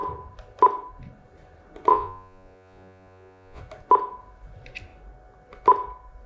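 Key-press beeps from a Furuno LH-5000 loud hailer's control unit: five short beeps at the same pitch, irregularly spaced, one for each press of its menu keys.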